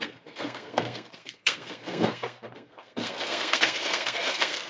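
Cardboard kit box handled and opened with knocks and a sharp crack, then plastic bags of building-block parts crinkling and rustling as they are lifted out. The crinkling starts about three seconds in and is the loudest sound.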